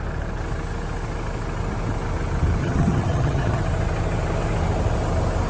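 Toyota Hilux engine idling steadily, a low, even running sound.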